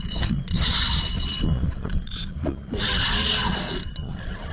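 Spinning reel buzzing under load from a big hooked bluefish pulling hard on the line, in two bursts of about a second each, one near the start and one about three seconds in.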